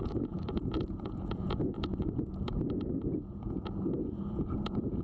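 Wind buffeting the microphone of a camera riding on a bicycle. Irregular clicks and rattles, several a second, come from the bike and its mount jolting over the path.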